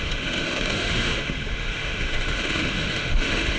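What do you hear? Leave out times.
Off-road dirt bike engine revving up and down as the bike is ridden. The pitch drops and climbs again and again.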